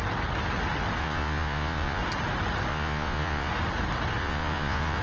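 Steady car-cabin noise: a low rumble with an even hiss over it, nothing standing out.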